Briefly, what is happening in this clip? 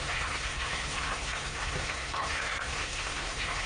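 Bacon-wrapped biscuits frying in hot oil.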